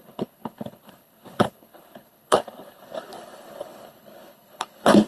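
A cardboard laptop shipping box being handled and opened by hand: a run of irregular taps and knocks on the cardboard with a short scraping noise about three seconds in. The loudest is a double thump near the end.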